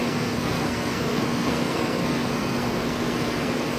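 Steady room tone: an even hiss with a low, steady hum underneath, and no distinct events.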